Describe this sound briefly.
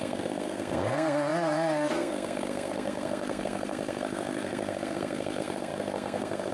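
Stihl 500i fuel-injected two-stroke chainsaw running steadily under load as it cuts into the trunk of a big old-growth spruce in a felling cut.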